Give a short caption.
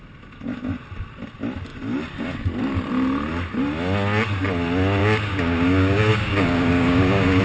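Enduro motorcycle engine heard from the rider's helmet camera, with wind rushing over the microphone.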